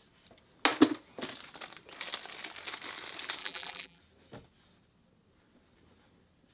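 Plastic packaging crinkled and torn open, most likely the wrapper of a cleaning wipe: a sharp rip about half a second in, then dense crinkling for about three seconds that stops suddenly.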